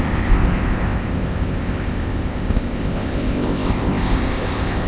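Steady low rumble of vehicle and road noise with a faint constant hum, and no distinct events.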